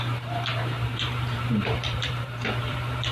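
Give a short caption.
Eating sounds: scattered small clicks and taps of a metal spoon against plastic food containers and a bowl, with mouth and chewing noises, a few taps louder than the rest, over a steady low hum.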